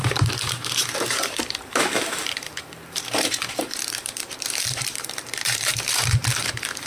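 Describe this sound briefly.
Shiny plastic wrapper of a trading-card pack being torn open and pulled off: irregular crinkling and crackling, with cards being handled.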